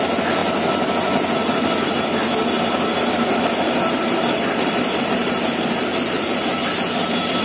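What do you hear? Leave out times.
Diesel locomotive's engine running loud and steady with a high turbocharger whine as the train pulls slowly out of the station.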